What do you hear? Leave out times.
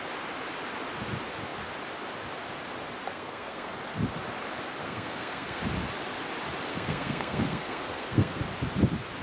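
Steady hiss of running water with a few soft knocks.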